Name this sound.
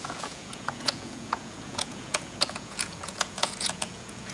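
laptop parts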